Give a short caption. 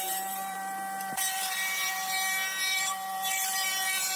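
A power tool runs with a steady whine while working wood, over a continuous rasping cutting noise.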